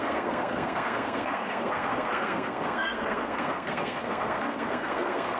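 Wooden powder mill running, its brass wheels rolling round the wooden trough and grinding the powder mixture: a steady clattering rumble, with a brief squeak about three seconds in.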